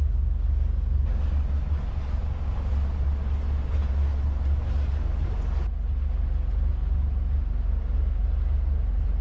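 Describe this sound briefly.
Motorboat under way: a steady low engine drone with wind buffeting the microphone and water rushing past the hull.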